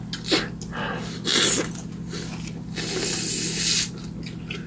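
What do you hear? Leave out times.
A person eating a mouthful of lamb.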